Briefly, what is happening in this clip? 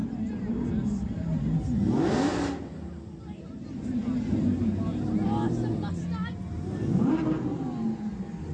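Parade cars, a Ford Mustang among them, revving their engines as they drive slowly past, the engine note rising and falling several times.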